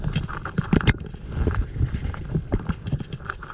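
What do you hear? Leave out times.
Water splashing and slapping against an inflatable stand-up paddleboard as it is paddled, with many irregular knocks and clicks over a low rumble.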